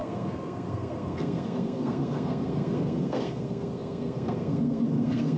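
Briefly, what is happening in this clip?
ICE 1 (DB Class 401) high-speed train heard from inside a passenger car while moving: a steady low running rumble with a few sharp clicks.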